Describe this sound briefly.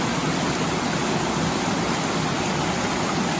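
River water rushing steadily.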